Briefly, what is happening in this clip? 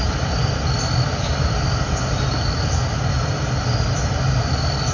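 Insects chirping outdoors.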